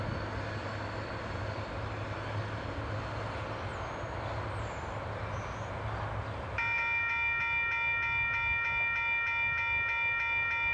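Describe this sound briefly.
TasRail TR-class diesel-electric locomotives of a freight train approaching, a steady low engine hum with a few faint bird chirps.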